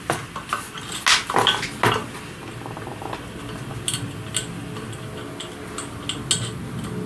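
Metal clicks and knocks from the stripped-down altimeter mechanism being handled and set down on the bench: a few sharp knocks in the first two seconds, the loudest about a second in, then light scattered ticks as fingers work at its wiring and small parts.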